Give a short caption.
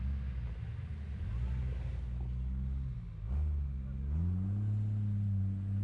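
Humvee's diesel V8 engine working up a steep dirt climb, its revs rising and falling several times.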